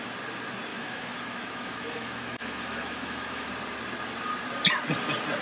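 Steady hum and whir of commercial kitchen equipment and fans, with a brief clatter about four and a half seconds in.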